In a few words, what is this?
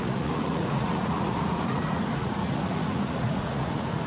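vehicle engine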